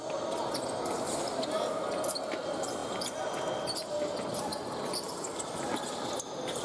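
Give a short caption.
Busy sports-hall ambience of many indistinct voices, with fencers' feet stamping and thudding on a metal piste and short sharp clicks scattered through.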